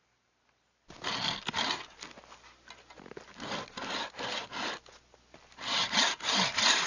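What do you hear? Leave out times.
Hand bow saw cutting through a dead tree trunk.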